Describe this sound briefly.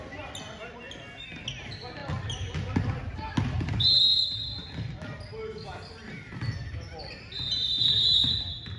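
Basketball being dribbled on a hardwood gym floor amid indistinct voices, with many short knocks.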